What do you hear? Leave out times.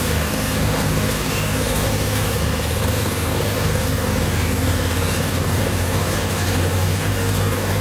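A John Deere 2155 tractor's three-cylinder diesel engine runs at a steady working speed, driving a New Holland 271 square baler through its PTO as the baler picks up and bales hay, its machinery clattering under the engine note.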